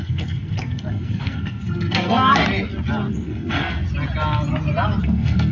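Voices talking in short bursts over a steady low rumble, like an idling vehicle or background traffic.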